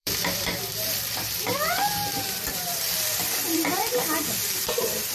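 Sliced onions sizzling as they fry in a kadhai, stirred with a metal spoon that scrapes and clicks against the pan. A single rising then slowly falling tone sounds in the background about one and a half seconds in, and the sound drops out for a moment just after the start.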